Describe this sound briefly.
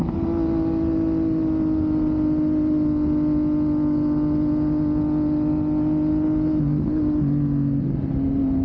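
Sport motorcycle engine pulling steadily at road speed.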